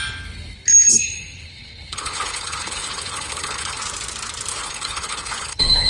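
Bell-like chime tones ringing at the start, a single bright ding about a second in, then a steady hiss for about three and a half seconds, and more ringing chime tones near the end.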